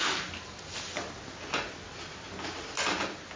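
A stainless steel DOS jigsaw slip-on silencer being handled and fitted onto a motorcycle exhaust pipe: a few scattered metal clicks and scrapes, the loudest about three seconds in.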